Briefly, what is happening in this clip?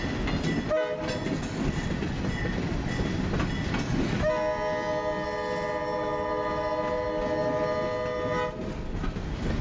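Diesel locomotive's multi-note air horn sounding the grade-crossing signal, long, long, short, long, as it passes. Steady rumble of the locomotive and train runs underneath. After the last blast, freight cars roll by with a clickety-clack.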